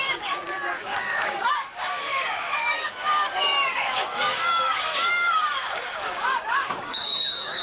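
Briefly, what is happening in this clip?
Spectators' voices calling and talking over one another at a football game.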